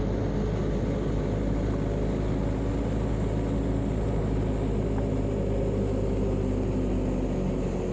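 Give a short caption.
A vehicle engine running steadily at cruising speed, with wind and tyre noise.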